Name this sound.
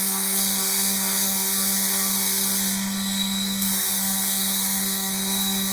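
orbital sander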